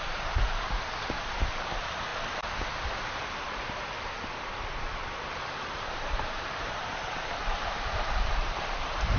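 Steady rush of a river running over rocky riffles, with a few low bumps near the start and again near the end.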